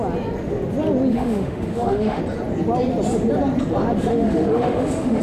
Brussel, Belgium - Brussels Midi station
Ambiance of one of the biggest train station of Brussels : the Bruxelles-Midi (french) or Brussel-Zuid (dutch). A walk in the tunnels, platform, a train leaving to Nivelles, escalator, the main station and going outside to Avenue Fonsny road.
25 August